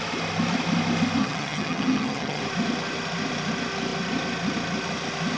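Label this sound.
outboard motor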